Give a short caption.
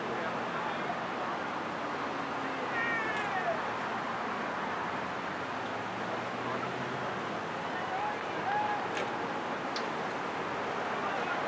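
Steady outdoor background noise, a continuous rushing hiss, with scattered bird chirps.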